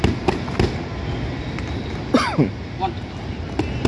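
Boxing gloves smacking against focus mitts, three quick hits in the first second and another near the end. About halfway there is a short shout that falls in pitch, the loudest sound.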